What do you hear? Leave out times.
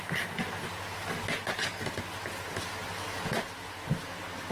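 Irregular sharp taps and knocks on cardboard as a cat shifts and paws about in a cardboard box, over a steady low hum.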